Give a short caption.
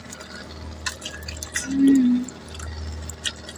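Sea water lapping and dripping at the side of a small outrigger boat, with many scattered small drips and ticks as fish and line come up out of the water.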